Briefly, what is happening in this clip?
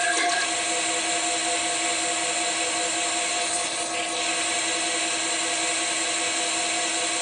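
CNC 6040 router spindle whining steadily while its cutter machines an aluminium plate in repeated short bursts of cutting.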